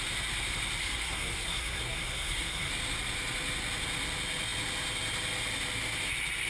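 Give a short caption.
Helicopter engine and rotor heard from inside the cockpit in flight.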